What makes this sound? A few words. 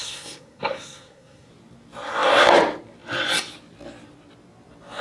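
knife chopping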